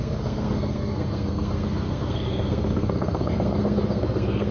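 Steady low mechanical hum with an even drone, like an engine idling.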